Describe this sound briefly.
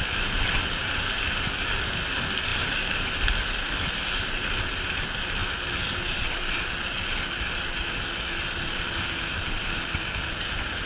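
Mountain bike rolling along tarmac, with a steady rush of wind on the microphone and the hiss of the tyres on the road.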